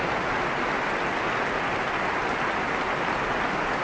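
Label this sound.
audience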